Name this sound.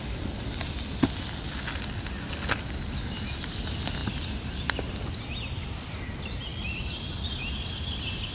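insect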